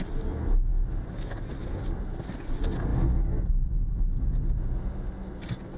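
Car engine and road noise heard from inside the cabin: a steady low rumble.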